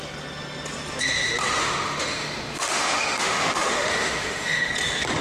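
Badminton doubles rally: rackets strike the shuttlecock in sharp cracks about every second from about a second in, with court shoes squeaking on the floor between shots. A heavier footfall thud comes about five seconds in.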